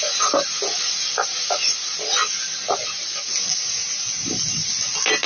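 Onions frying in a wok (kadai) with a steady sizzle, while a metal spatula scrapes and taps against the pan now and then. Three sharp knocks come close together near the end.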